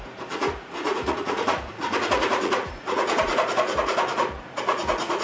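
Hacksaw blade cutting through the plastic edge of a motorcycle's front fairing, a rasping in steady back-and-forth strokes, about two a second.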